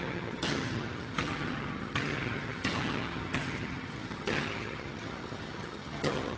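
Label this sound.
basketball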